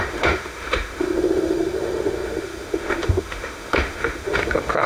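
Cardboard booster box and foil booster packs being handled by hand: a few sharp taps and clicks with light rustling, over a faint low steady drone.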